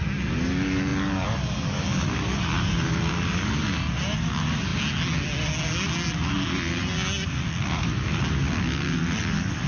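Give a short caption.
Motocross dirt bike engines racing on a dirt track, revving up and easing off again and again over a steady low rumble.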